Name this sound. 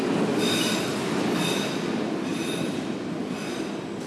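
freight train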